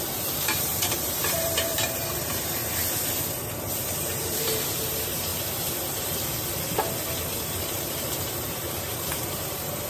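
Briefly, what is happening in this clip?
Ribeye steak sizzling steadily in a very hot pan as it sears.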